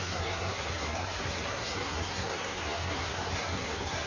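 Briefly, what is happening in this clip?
Steady rushing of a flowing stream.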